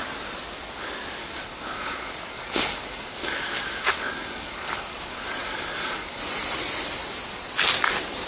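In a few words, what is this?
insects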